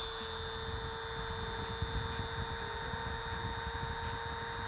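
Dremel rotary tool with a sanding drum running at full speed with a steady high whine, grinding through a carbon fiber hood to widen a strike-pin hole.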